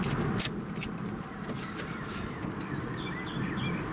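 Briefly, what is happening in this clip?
Steady low car rumble.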